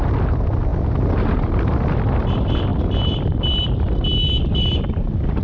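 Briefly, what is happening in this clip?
Wind rushing over the microphone of a moving motorcycle, with the bike's running and road noise underneath.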